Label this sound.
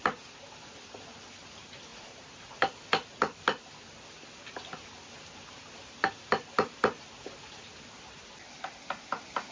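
mallet and chisel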